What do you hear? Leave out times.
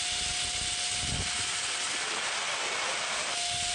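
Angle grinder running continuously and cutting notches bit by bit into thin sheet metal cut from a can. Its steady whine breaks off again and again as the disc is pressed into the metal.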